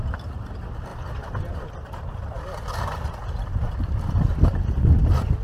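Front of an advancing block-lava flow crackling, with a few sharp clinks of loose rock scattered through, over gusts of wind on the microphone.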